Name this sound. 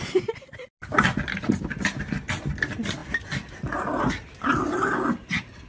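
dog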